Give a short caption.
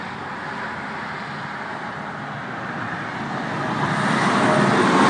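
A steady background hum.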